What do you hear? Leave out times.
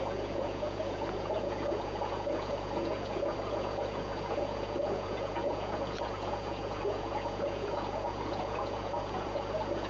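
Aquarium water trickling and bubbling in a steady patter, the kind made by a filter outlet or aeration, over a steady low hum.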